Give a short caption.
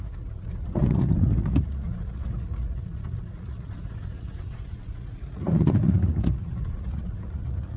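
Rain on a Peugeot 408 heard from inside the cabin over a low engine and road hum, with the windshield wipers swishing across the glass.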